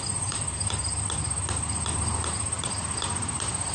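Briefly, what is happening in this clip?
A golf ball bouncing again and again off the steel head of an 8-pound sledgehammer.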